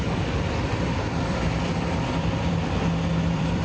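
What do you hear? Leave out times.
Bus cabin noise while driving: a steady engine drone with road rumble and a low hum holding one pitch.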